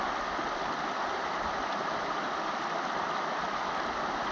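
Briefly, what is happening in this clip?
Steady rush of river water running over a shallow, stony riffle.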